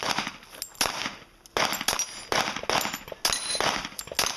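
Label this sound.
handgun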